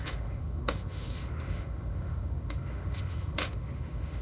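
A few light, sharp clicks and clinks as thin metal borescope tool tips, a wire hook among them, are handled and set down on a plastic laptop lid, over a faint low hum.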